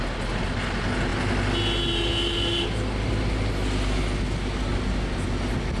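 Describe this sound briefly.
A motor vehicle's engine running steadily under road noise, heard from a vehicle on the move.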